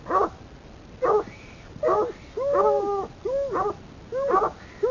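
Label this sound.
dog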